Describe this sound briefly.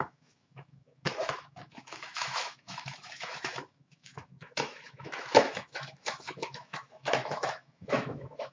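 A hockey trading-card box and its packs being opened by hand: irregular bursts of tearing and crinkling of cardboard and pack wrappers, with the rustle of cards being handled.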